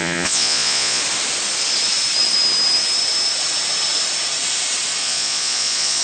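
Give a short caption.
Plasma cutting torch of a CNC pipe-cutting machine cutting steel.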